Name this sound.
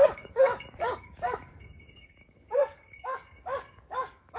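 dog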